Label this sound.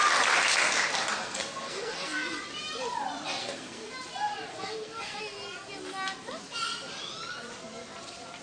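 applause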